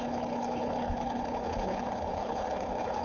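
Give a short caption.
Mr. Coffee Cocomotion hot chocolate maker running steadily, its motor spinning the magnetic stirrer in the base as it heats and mixes the milk.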